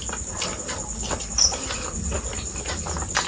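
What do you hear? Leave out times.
Close-miked eating sounds: wet chewing, lip smacks and small mouth clicks in an irregular stream, as curried mutton and a chicken leg are eaten by hand. A faint steady high whine runs underneath.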